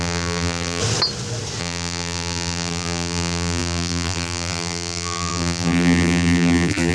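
A motor vehicle engine running steadily, getting louder about five and a half seconds in, with two sharp clicks along the way.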